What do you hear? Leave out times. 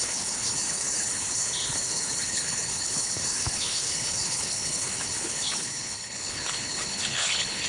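Steady chorus of forest insects.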